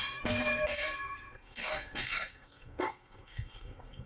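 A metal spatula knocking and scraping against a steel kadhai as softened mango pieces are mashed into a gravy-like chutney. There are about six clinking knocks, each ringing briefly, in the first three seconds, then fainter scraping.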